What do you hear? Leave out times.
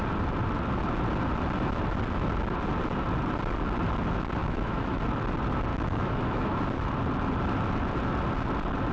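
Steady road and tyre noise with engine drone, heard from inside a car's cabin while it cruises along a highway.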